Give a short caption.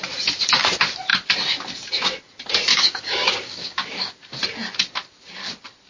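A black Labrador moving about while being petted: irregular clicks and short rustling noises.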